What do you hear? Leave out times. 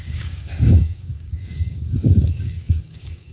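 Footsteps through grass and low, irregular thumps from a handheld phone being carried and lowered as the person walks along a tree row and crouches at a trunk.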